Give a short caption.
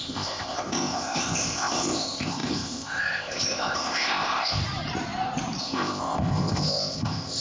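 Futsal ball being kicked and bouncing on a tiled sport-court floor, repeated dull thuds and knocks with reverberation from a large hall. One louder thud comes late on.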